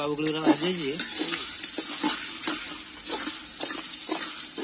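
Metal ladle stirring and scraping a spice mixture frying in oil in a large metal cooking pot, with a steady sizzle under about two or three scraping strokes a second.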